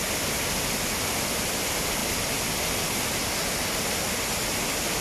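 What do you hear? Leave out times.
Waterfall pouring in several streams over mossy rock ledges: a steady, unbroken rush of falling water.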